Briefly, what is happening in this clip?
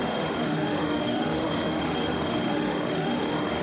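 Steady loud drone of a paper machine's drive line running: electric motors, gearboxes and drive shafts giving a constant hum with a thin high whine over it, unchanging throughout.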